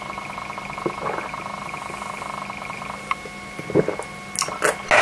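A man sipping and swallowing beer from a glass, with soft mouth and swallowing noises over a faint steady hum, then a single sharp knock about five seconds in.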